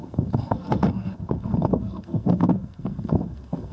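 Handling noise from a camera on a pole as it is swung over a roof: irregular clicks, knocks and rubbing from the pole and mount, with some wind on the microphone.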